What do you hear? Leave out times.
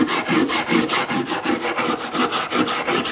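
Small hand wire brush scrubbed rapidly back and forth over a rusty steel hand-plane iron, scouring off rust. A few short scrapes come first.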